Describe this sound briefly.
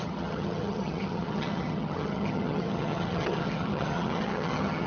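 Steady low mechanical hum over a background of even noise.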